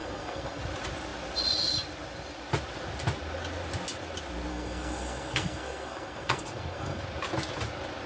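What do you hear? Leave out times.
Irregular sharp clicks and knocks of a screwdriver and plastic covers as an HP LaserJet 1020 Plus printer's casing is taken apart, over a steady background rumble.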